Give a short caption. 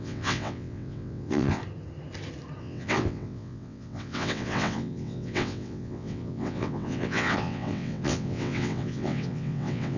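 Scattered knocks and thuds as heavy, thick-skinned cempedak fruits are picked up and dropped into a bucket.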